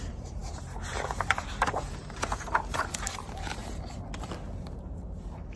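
Pages of a hardcover picture book being turned and the book handled: soft paper rustling with scattered light taps and scrapes over a low steady hum.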